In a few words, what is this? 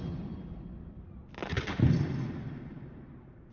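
footsteps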